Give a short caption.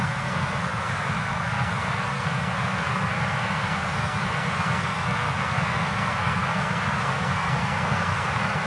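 New Holland CX combine harvester with a Geringhoff corn header running steadily while harvesting maize.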